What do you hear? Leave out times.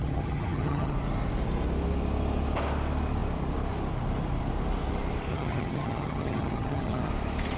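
Motor-vehicle traffic heard from a moving scooter: a steady low road rumble with engines of passing cars and other vehicles.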